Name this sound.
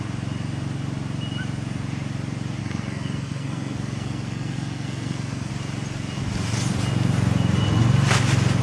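outdoor ambience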